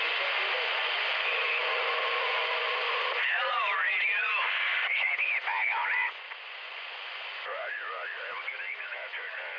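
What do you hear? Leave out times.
Voices of other stations coming in over a CB radio tuned to channel 36 (27.365 MHz), thin and narrow-sounding over a constant bed of static hiss.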